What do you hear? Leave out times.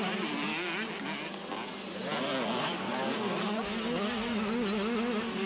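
125cc two-stroke motocross bikes racing, their engines buzzing and revving up and down.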